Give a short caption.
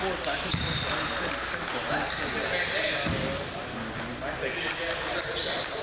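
Table tennis balls clicking off paddles and tables from several tables in play at once, scattered ticks over indistinct chatter of players.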